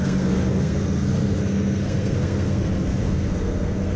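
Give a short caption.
Arctic Cat four-stroke snowmobile engine running steadily at travelling speed, with a constant rush of track and wind noise. The sound jumps abruptly a few times where the footage cuts.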